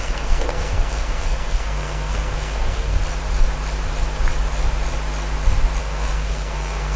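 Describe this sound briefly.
Steady low electrical hum with faint scratchy rubbing and scattered soft low bumps.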